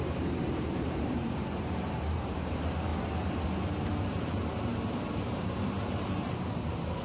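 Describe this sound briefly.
Diesel engines of heavy loaded Tata tipper trucks running on a hairpin ghat road.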